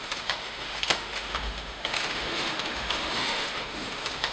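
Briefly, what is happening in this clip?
Crumpled paper covering a small walking robot rustling as the robot moves, with irregular sharp clicks.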